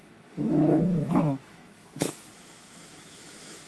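Small service dog vocalizing to wake its sleeping owner: a wavering, whine-like grumble lasting about a second, then a shorter rising one right after it, then a single sharp snort about two seconds in.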